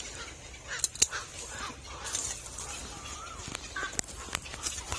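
Twigs and branches snapping and crackling as thorny scrub is cut back, a handful of sharp cracks about a second apart at times. A bird gives a few short wavy calls between them.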